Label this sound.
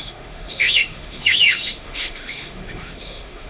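lovebird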